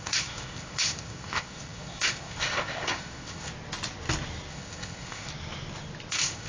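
Plastic screen bezel of an Acer Aspire One D255 laptop being pressed back onto the lid, its clips popping into place as a series of sharp, irregularly spaced clicks, with a brief rub of plastic on plastic partway through.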